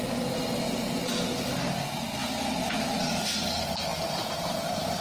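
A kettle heating with a steady rumbling hiss, with a few light clicks and taps from hands handling a fishing rod blank and its foam grip.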